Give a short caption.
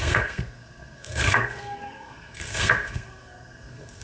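Kitchen knife dicing a red onion on a wooden cutting board.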